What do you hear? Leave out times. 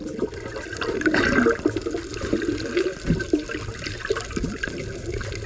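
Muffled underwater sea noise picked up by a submerged camera.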